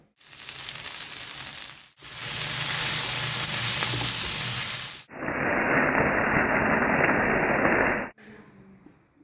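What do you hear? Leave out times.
Paneer cubes sizzling as they fry in hot oil in a pan. The sound comes as several loud sizzling stretches, each cut off abruptly.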